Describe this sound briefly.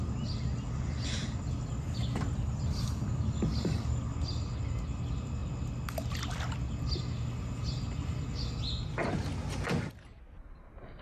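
Outdoor ambience by the water.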